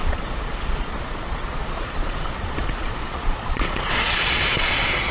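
River current flowing past the wading angler, with a low wind rumble on the microphone. A few light clicks come near the end, and a brighter hiss sets in about four seconds in.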